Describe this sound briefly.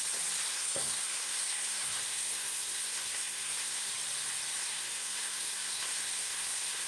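Raw pork cubes sizzling steadily in hot oil in a wok, the first searing stage of a pork caldereta, with the occasional scrape of a wooden spatula stirring them.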